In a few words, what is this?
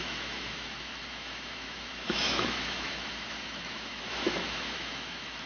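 room tone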